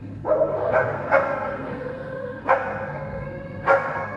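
A dog barking, about five barks, each trailing on for a moment after it.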